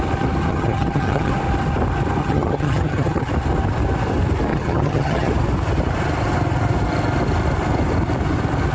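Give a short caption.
Motorbike engine running steadily at cruising speed while riding, with a faint whine that drifts slowly in pitch, under heavy rushing wind noise.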